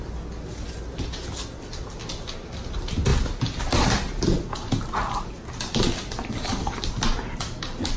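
A Doberman and a smaller tan dog playing tug-of-war with a rope toy, making dog play noises from about two and a half seconds in, with a loud sharp sound about three and a half seconds in.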